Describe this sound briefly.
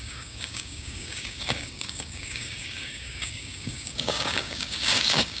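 Hand-weeding.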